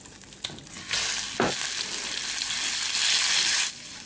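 Pieces of cruchade (set cornmeal porridge) frying in hot oil in a frying pan: a steady sizzle that starts about a second in and grows louder near the end, with one sharp knock early in it.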